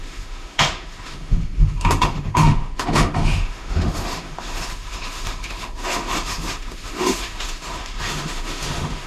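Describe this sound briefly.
Cordless drill/driver running in short bursts as it backs out the screws of a wall receptacle, mixed with clicks and clatter of handling.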